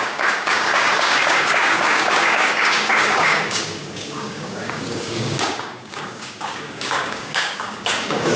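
Table tennis rally: the ball clicking sharply off the players' bats and the table, in a quick run of hits through the first half and fewer, more spaced ones later.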